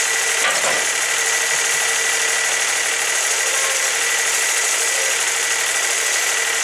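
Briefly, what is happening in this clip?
Wood-Mizer LT40 sawmill's engine running steadily with the blade not cutting.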